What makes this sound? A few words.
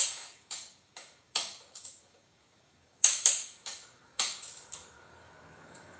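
wrench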